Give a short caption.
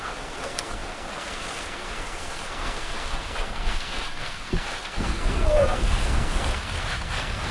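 Wind buffeting the microphone over the wash of water along a sailing yacht's hull as it sails in a light breeze.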